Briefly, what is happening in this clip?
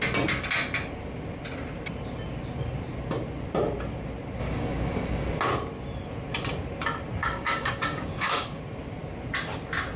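Irregular metal clinks and knocks of a rear shock absorber being test-fitted onto its steel mounts, its eyes and bolts tapping against the brackets.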